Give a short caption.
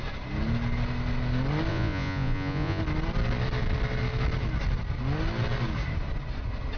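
Can-Am Maverick X3 side-by-side's turbocharged three-cylinder engine, heard from the cockpit, revving up and falling back again and again under the throttle while driven over sand, with rushing wind and dirt noise underneath.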